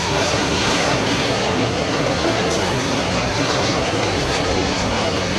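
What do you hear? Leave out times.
Passenger train running over a steel truss bridge: a loud, steady rumble with the clatter of wheels on the rails.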